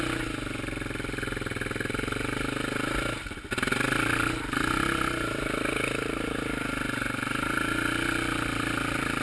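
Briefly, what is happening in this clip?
Suzuki LTZ400 quad's single-cylinder four-stroke engine running quietly.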